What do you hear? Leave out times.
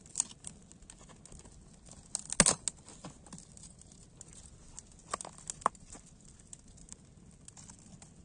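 Small campfire of dry twigs and grass being lit and fed: rustling and crackling of dry twigs, with several sharp snaps of sticks.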